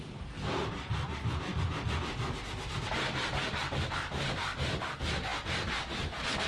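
Dried spackle on drywall being hand-sanded with a sanding block: quick back-and-forth scratching strokes that start about half a second in and grow louder toward the end.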